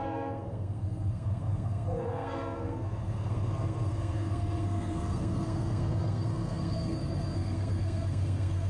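Diesel locomotive of a Vale passenger train sounding its horn twice, each blast about a second long, then running past close by with a steady low engine and wheel rumble. A faint high wheel squeal comes in about five and a half seconds in.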